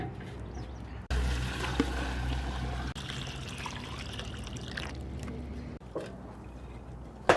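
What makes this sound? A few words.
pouring water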